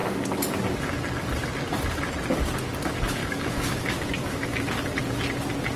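Pork bone stew (gamjatang) bubbling at a boil, with scattered small pops and crackles over a soft hiss.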